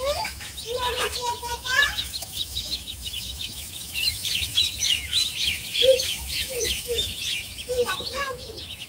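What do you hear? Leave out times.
Ducklings peeping softly, many short high chirps overlapping.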